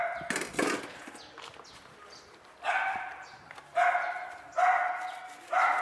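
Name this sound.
dog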